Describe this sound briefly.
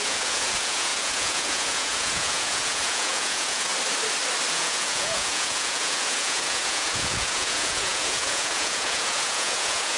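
Loud, steady rush of a small waterfall pouring down stepped rock.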